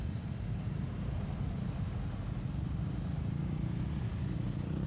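Busy road traffic: cars, minivans and motorcycles running and moving along the road, a steady low rumble of engines.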